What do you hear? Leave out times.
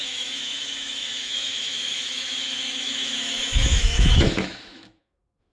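Small quadcopter drone's propellers whirring in a steady high whine that wavers slightly as it flies.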